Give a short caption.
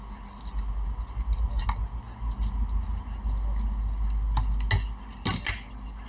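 Irregular sharp clicks and knocks of laptop cooling-fan assemblies being handled and pressed into place in a laptop chassis, with a faint steady hum underneath.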